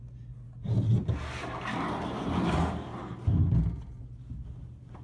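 A metal-cased box scraping as it is slid across a tabletop, then set down with a single thump about three and a half seconds in.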